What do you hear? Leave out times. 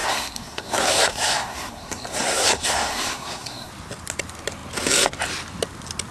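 Kitchen knife slicing through a red onion on a wooden chopping board.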